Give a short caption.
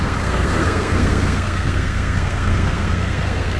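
Surf on a sandy beach: a steady low rumble of waves.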